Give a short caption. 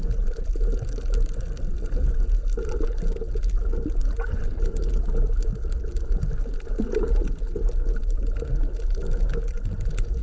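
Underwater sound picked up through an action camera's waterproof housing: a steady, muffled wash of water with a strong low rumble and faint scattered clicks.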